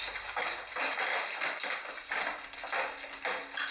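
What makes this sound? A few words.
knocks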